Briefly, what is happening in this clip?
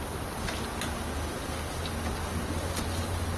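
A tap in a bar tap wrench being turned by hand to cut threads into an aluminium door-closer cylinder, cut dry without lubricant: a few faint scattered clicks and ticks.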